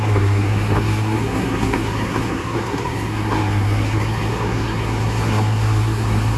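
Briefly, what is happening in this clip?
Caterpillar 320 GC excavator's diesel engine running steadily at working speed, its hum swelling and easing as it digs.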